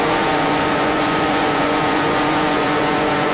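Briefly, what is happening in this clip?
S800 flying wing's electric motor and propeller running steadily in cruise, heard from on board: a loud buzz of several held tones over a rush of wind noise.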